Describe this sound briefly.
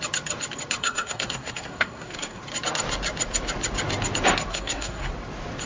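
Hand file rasping on the welded steel eye ring of an auger bit held in a vise, in quick repeated strokes that smooth the weld.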